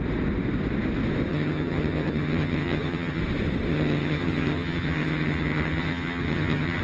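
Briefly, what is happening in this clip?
Yamaha Ténéré motorcycle riding at steady speed on a gravel track: engine running under heavy wind rush on the helmet-mounted microphone.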